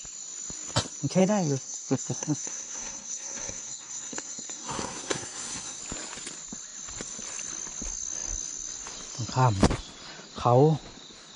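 A steady, high-pitched insect chorus in the forest, with scattered light clicks and rustles.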